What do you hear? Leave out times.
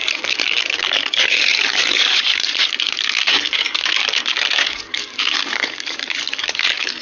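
Plastic alphabet letters clattering and scraping against gritty sand and concrete as they are dug out and handled.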